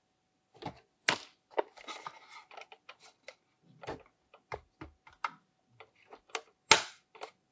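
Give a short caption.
Hard plastic toy kitchen appliances being handled: the doors and drawer of a toy fridge, microwave and oven opening, snapping shut and clattering in a run of sharp clicks and knocks.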